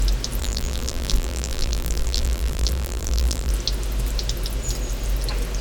Irrigation channel in Taegol Valley
...sounds from throughout this long narrow valley reach the mics placed in a concrete box irrigation channel...a coughing dog, rooster and wind through nearby fur trees...spacially interesting...